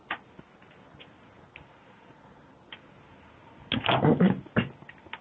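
A few faint scattered clicks, then about four seconds in a short burst of loud knocks and scrapes as the shoe last is picked up and handled on the board.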